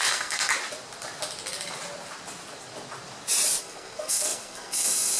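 Aerosol can of Rust-Oleum high-temperature engine primer spraying in short hissing bursts onto an aluminum intake manifold: a short burst about three and a half seconds in, a very brief one, then a longer one near the end. A brief clatter of clicks comes at the start.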